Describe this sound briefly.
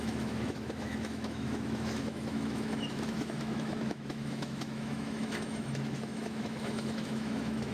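Miniature ride-on train running along its track: a steady engine hum with the rumble of the cars.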